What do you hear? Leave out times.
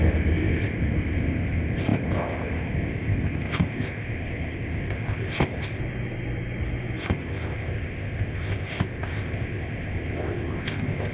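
Pokémon trading cards being flipped through by hand one after another: quiet, scattered clicks and slides of card stock over a steady low hum.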